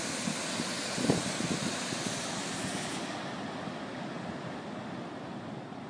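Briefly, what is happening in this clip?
Chitrakoot Falls on the Indravati River, a wide 90-metre waterfall, giving a steady rushing roar.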